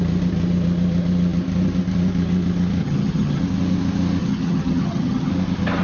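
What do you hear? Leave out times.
Kawasaki Zephyr 1100's air-cooled, double-overhead-cam inline-four idling steadily through a MID-KNIGHT aftermarket exhaust.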